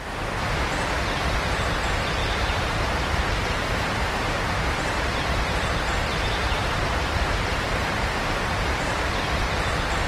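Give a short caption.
Steady outdoor ambience.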